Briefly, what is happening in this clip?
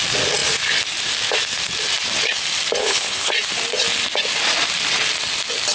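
Steel spatula scraping and knocking against an iron kadai as boiled potatoes are stirred into a frying onion and spice masala, over a steady sizzle. The scrapes and knocks come irregularly.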